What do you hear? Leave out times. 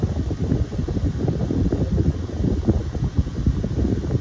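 Two small electric desk fans running together, a 6-inch Airflo and a 9-inch Challenge high-velocity fan on medium speed. A steady rush of air with gusty buffeting from the airflow hitting the microphone.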